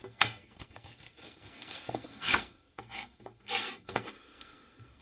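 Rustling, rubbing and scraping as a perforated-metal-cased 12 V switching power supply is taken out of its packaging and slid about on a wooden desktop, in a run of irregular rubs with short sharp clicks.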